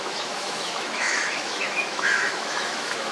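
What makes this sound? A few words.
crow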